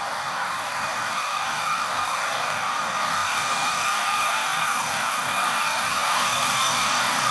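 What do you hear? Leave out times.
Turbine-powered EC135 scale model helicopter in flight: the steady high whine of its model turbine engine over the rotor noise.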